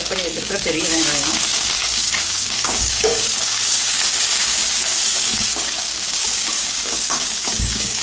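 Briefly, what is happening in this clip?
Sesame oil sizzling hard in a stainless steel kadai with a tempering of mustard seeds, urad dal, fenugreek and curry leaves.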